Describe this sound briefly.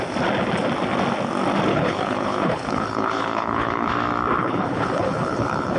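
Road noise on a moving bicycle: wind buffeting the microphone.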